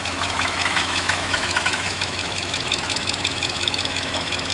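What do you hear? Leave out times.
Engine of an old square-body crew-cab pickup truck running at a low idle as the truck crawls along. It makes a steady low hum with a fast ticking clatter over it.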